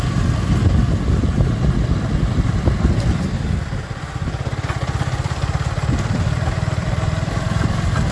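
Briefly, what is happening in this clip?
Motorcycle being ridden, its engine running steadily under a dense rumble of road and wind noise.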